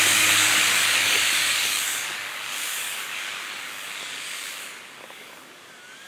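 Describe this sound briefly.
Electric motor and propeller of an STM Turbo Beaver EPO RC plane running on throttle.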